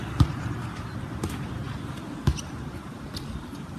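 A few soft thumps, about a second apart, over steady outdoor background noise.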